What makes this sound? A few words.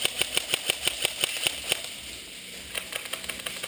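airsoft gun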